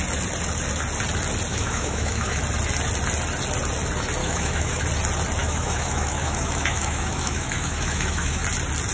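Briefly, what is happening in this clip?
Steady rain falling on garden shrubs and lawn, an even hiss with the patter of individual drops.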